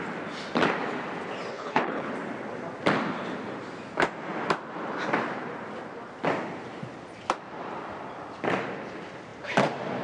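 Legionnaires' boots striking a tiled church floor in a slow, measured march step, about one heavy step a second, each echoing through the church.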